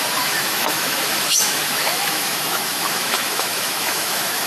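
Steady outdoor background hiss with a sharp click just under a second in and a brief high squeak about half a second later, followed by a few faint ticks.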